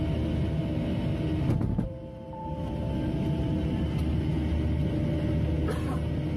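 Boeing 737's CFM56 turbofan engine running, heard from inside the cabin: a loud, steady rumble with a few whining tones on top. It dips briefly about two seconds in.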